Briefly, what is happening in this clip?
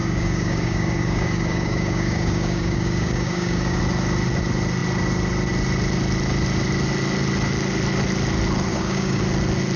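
Kawasaki Vulcan 900 Classic SE's V-twin engine running steadily with the bike under way, over a ragged wind rumble.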